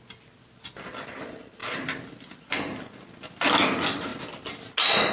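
Scattered rustles and knocks of a white-faced capuchin monkey climbing on ropes and the wire-grid ceiling of her enclosure, the loudest a sharp knock about four and a half seconds in.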